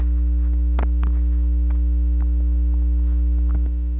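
Loud, steady electrical mains hum in the recording, with a few faint clicks. The hum dips briefly near the end.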